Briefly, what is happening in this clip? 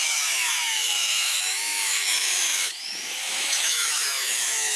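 Hand-held electric angle grinder with an abrasive disc cutting the excess plastic off a thermoformed acrylic sign letter. The motor whines continuously, its pitch dipping and recovering again and again as the disc bites into the plastic and eases off.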